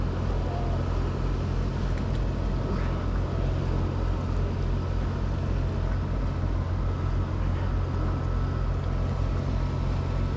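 Narrowboat engine running steadily with an even low throb.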